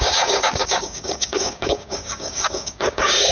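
Chalk scratching on a blackboard as a word is written in short strokes, with one longer, louder continuous stroke near the end.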